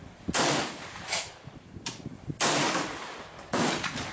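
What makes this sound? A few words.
rifle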